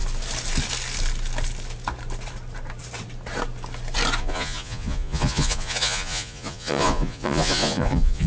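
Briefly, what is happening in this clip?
Plastic wrapping on a box of Topps Inception baseball cards crinkling and tearing as it is stripped off, with irregular rustles and light knocks from handling the box and wrapper on the table.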